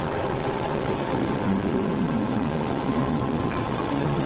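Lima model diesel shunter running steadily along the track, its electric motor and gears whirring as it pulls a loaded car transporter wagon.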